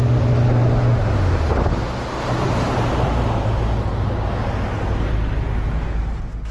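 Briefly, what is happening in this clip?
Outboard motor of a Polycraft 5.3 polyethylene boat running at speed, with wind on the microphone and water rushing along the hull.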